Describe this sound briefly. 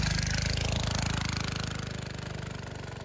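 Small single-cylinder 196cc diesel engine on a go-kart running under load.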